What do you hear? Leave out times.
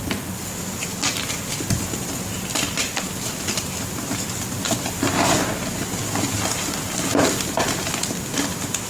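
Hands crushing and crumbling lumps of gym chalk: soft crunches and sharp cracks at irregular moments.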